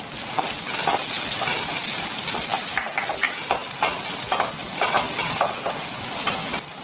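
Sliced onions sizzling in hot oil in a wide metal pan, with a steady hiss. A spatula stirs them, scraping and tapping irregularly against the pan.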